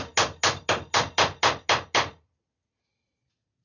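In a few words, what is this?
hammer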